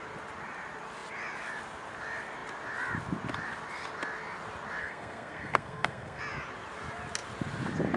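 Birds calling over and over, short arched calls about two a second, with the soft dull sounds of wet mud being scooped and pressed by hand underneath.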